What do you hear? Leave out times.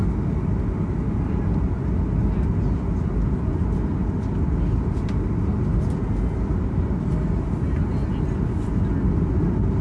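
Boeing 737 cabin noise on final approach.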